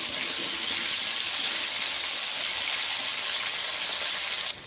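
Potatoes sizzling in hot oil in a metal kadai, a steady hiss, with a clink of the steel spatula near the start. The sizzle cuts off suddenly near the end.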